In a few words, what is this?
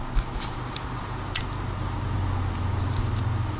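CPU socket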